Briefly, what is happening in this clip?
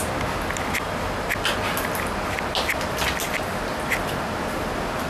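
Rosy-faced lovebird bathing on a plastic cage tray: a string of short, sharp, irregular ticks and taps as it rolls on the tray and flutters its wings.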